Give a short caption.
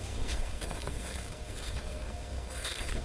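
Paper and gold leaf rustling and scraping in short, irregular strokes as fingers rub the leaf down onto a glued journal page.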